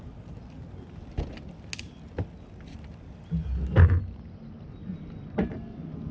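Scattered knocks from gazebo frame pieces being handled and fitted during assembly, with a louder clatter of knocks about three and a half to four seconds in.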